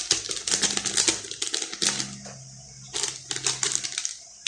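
Quick dry crackling and clicking in clusters, as a plastic packet of Crispy Fry breading mix is handled and the mix is poured out.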